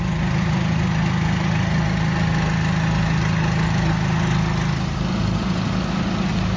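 An engine running steadily at idle, holding one pitch; the hiss above it drops off a little past halfway.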